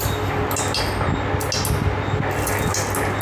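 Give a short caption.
Oil heating in an aluminium kadai, crackling with scattered small pops over a steady low hum.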